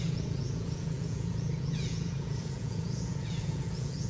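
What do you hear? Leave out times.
Outdoor ambience: a steady low rumble under high bird chirps.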